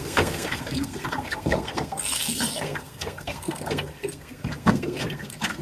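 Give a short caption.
Water lapping and splashing against a small aluminium boat.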